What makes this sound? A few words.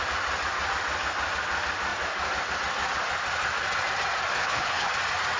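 motorcycle engine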